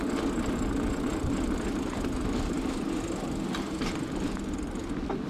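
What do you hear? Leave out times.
Bicycle tyres rolling over pavement with the bike rattling over the bumps, heard close up from the handlebars as a steady rumble full of small clicks. A faint high thin whine comes and goes a few times.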